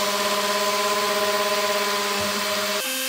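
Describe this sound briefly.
Angle grinder with a wire cup brush running as a steel bar is fed under it, its pitch shifting as the load changes.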